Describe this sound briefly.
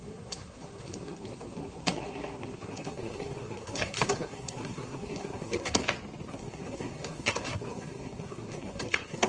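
Zucchini sautéing in a hot frying pan, sizzling steadily, with scattered clicks and knocks of a utensil against the pan as it is stirred.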